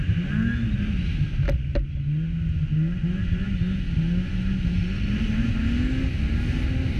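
Snowmobile engine running, its pitch rising and falling, with two sharp clicks about two seconds in.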